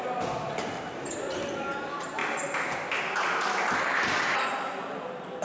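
Table tennis rally: the celluloid-type ball clicking sharply off bats and table in quick succession, over the chatter of a crowd in a large hall, which swells about three and a half seconds in.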